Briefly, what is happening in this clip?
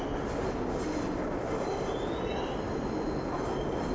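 New York City Subway train running through an underground station, its steel wheels squealing over a steady rumble.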